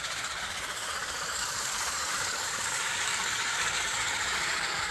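Catherine wheel firework spinning and burning, a steady loud hiss of the fizzing fuse jets.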